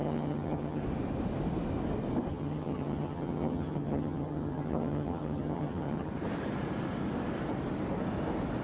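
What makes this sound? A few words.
steam train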